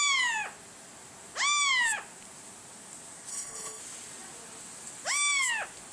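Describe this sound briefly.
Alexandrine parakeet imitating a cat's meow.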